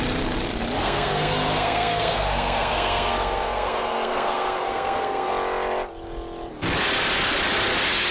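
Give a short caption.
Race car engines accelerating hard at full throttle, the pitch climbing and dropping back at each gear shift, over several separate runs.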